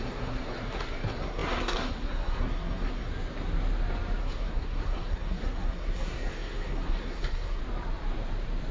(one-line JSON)
{"title": "民雄火車站, Chiayi County - Walking at the station", "date": "2018-02-15 11:01:00", "description": "Walking at the station, lunar New Year, From the station platform through the hall to the exit direction\nBinaural recordings, Sony PCM D100+ Soundman OKM II", "latitude": "23.56", "longitude": "120.43", "altitude": "30", "timezone": "Asia/Taipei"}